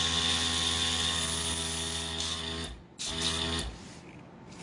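Small airbrush compressor running with a steady motor hum while air hisses out through the airbrush in a test spray. It stops about three seconds in, runs again for about half a second, then cuts off.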